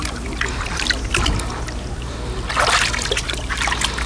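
Shallow seawater splashing and lapping as someone wades in the tidal flats: scattered small splashes with a louder swish about three seconds in. A low steady hum sits underneath.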